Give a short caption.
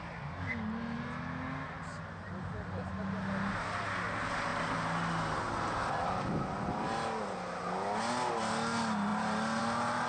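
Nissan R32 Skyline being driven hard through an autocross course: engine revving up and down with tyres squealing as the car slides through the cones.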